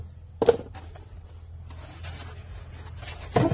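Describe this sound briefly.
Parts of a rock tumbler kit being handled: a few sharp knocks as pieces are lifted out of a molded pulp packing tray.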